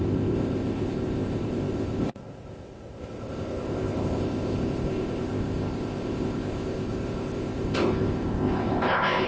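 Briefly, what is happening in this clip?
Steady mechanical hum of heavy machine-shop equipment, with several held low tones.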